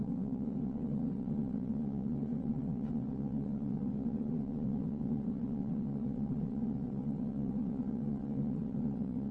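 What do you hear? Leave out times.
A steady low hum at a constant level.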